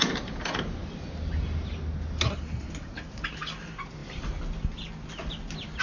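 Young chickens clucking and calling in a coop, in short scattered calls, with two louder calls close together near the end.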